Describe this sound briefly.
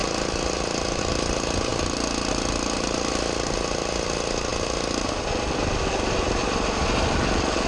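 Predator 6.5 hp 212cc single-cylinder four-stroke engine on a motorized bicycle running steadily under load while riding.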